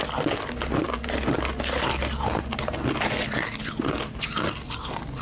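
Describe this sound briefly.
Hard ice being bitten and chewed close to a clip-on microphone: a steady, unbroken run of sharp crunches.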